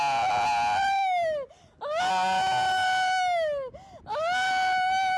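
A woman screaming in three long, high wailing cries, each held steady and then dropping in pitch at its end, with short breaks between them.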